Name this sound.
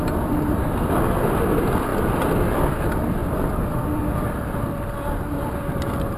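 bicycle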